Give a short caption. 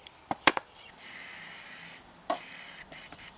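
Aerosol can of spray lacquer hissing in many short, quick bursts as a finish coat goes onto wood.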